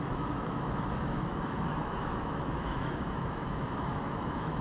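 Steady, even city hum of distant traffic, with no distinct events.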